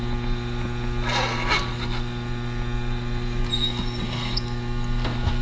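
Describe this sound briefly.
Steady electrical mains hum from a Standard Electric Time Company laboratory power-supply panel, with a few light clicks and scrapes as its dial knobs are turned.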